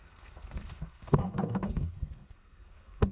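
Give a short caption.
Footsteps scuffing and knocking on large shoreline boulders as a person clambers over them, mixed with heavy rumbling bumps from a carried camera being handled.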